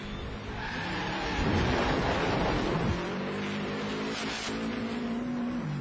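Car engine running under load, heard from inside the cabin, its pitch dipping and then climbing again near the end. A louder rush of tyre and road noise swells about one and a half seconds in and falls back after a second and a half.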